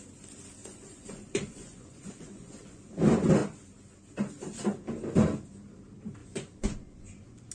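Kitchen handling sounds: scattered clicks and knocks of dishes and cookware, with two louder rustling, clattering bursts about two and a half and four and a half seconds in.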